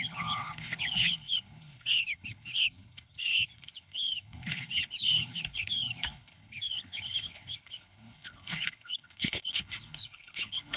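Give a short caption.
A flock of young chickens peeping, a constant run of short high whistly chirps, with low clucks mixed in here and there.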